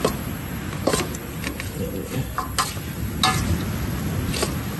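Utensils clinking and tapping against cookware during outdoor cooking: about five sharp taps spread over a few seconds, over a steady low hiss.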